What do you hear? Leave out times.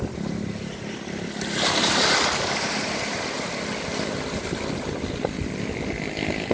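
Choppy waves washing and breaking against a concrete seawall.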